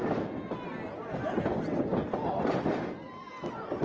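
Wrestling crowd shouting and cheering over sharp slaps and thuds as wrestlers' strikes and bodies land on the ring.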